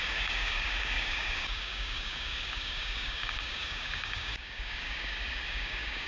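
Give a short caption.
Rushing water of river rapids, a steady hiss, with wind buffeting the camera microphone as a low rumble.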